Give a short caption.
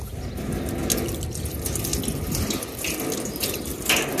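Water running from a tap in a thin stream into a galvanized metal wash trough, splashing on the metal.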